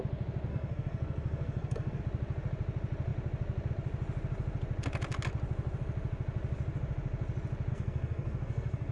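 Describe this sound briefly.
A motor vehicle's engine running steadily at an even speed.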